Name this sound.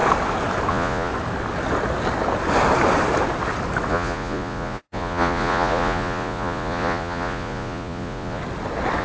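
waves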